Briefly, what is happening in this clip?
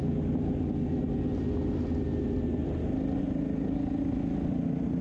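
Sport motorcycle with an aftermarket exhaust under way.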